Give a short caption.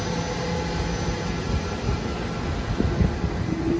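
SEPTA Silverliner IV electric multiple-unit commuter train rumbling through the station.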